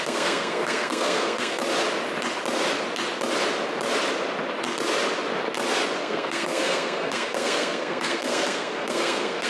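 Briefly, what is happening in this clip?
A 131-shot fireworks cake with 30 and 25 mm tubes firing in quick succession.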